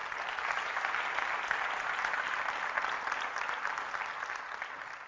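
Audience applauding: many hands clapping together in a steady wash that fades away near the end.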